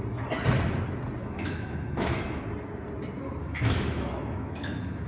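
Pneumatic lift system of a kangaroo jump amusement ride: a short, sharp burst of air hiss with a thud about every second and a half, four times, as the seats are driven up and down, over a steady low rumble of the running ride.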